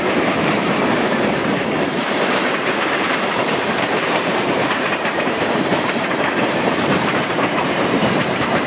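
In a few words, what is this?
freight train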